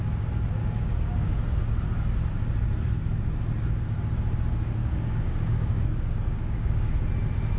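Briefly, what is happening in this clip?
Steady low rumble of a passenger ship under way at sea: engine drone mixed with wind and water noise, unchanging throughout.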